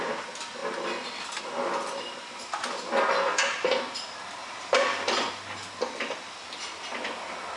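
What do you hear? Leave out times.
Painted steel top beam of a two-post car lift clanking and knocking against the tops of the steel columns as it is lifted and worked into place, in irregular metal clanks and scrapes, a few of them sharp and loud.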